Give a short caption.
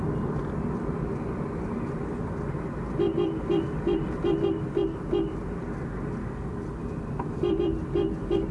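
Steady road and engine noise heard inside a moving car's cabin.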